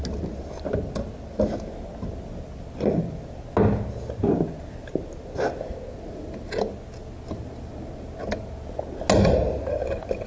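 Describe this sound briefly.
Hammer blows on a punch driven against the shift mechanism of a tractor transmission shifter cover clamped in a vise.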